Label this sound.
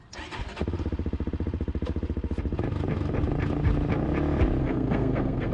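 ATV engine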